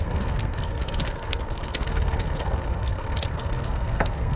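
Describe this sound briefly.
Bicycle riding along a concrete path: steady low wind rumble on the microphone and tyre noise, with scattered clicks and rattles from the bike.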